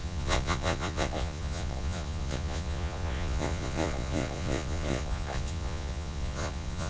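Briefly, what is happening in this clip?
Fountain pen with a bent fude nib scratching across paper.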